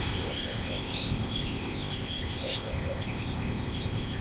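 Natural ambience: a steady high-pitched insect trill throughout, with short chirping bird calls scattered over it and a few soft low calls.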